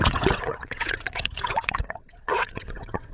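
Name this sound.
water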